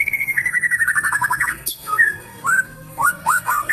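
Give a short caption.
White-rumped shama of the Medan strain singing.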